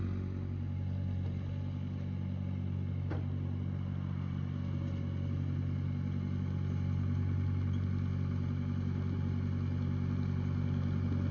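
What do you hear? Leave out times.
Engine of a Vermeer CTX100 stand-on mini tracked loader running steadily.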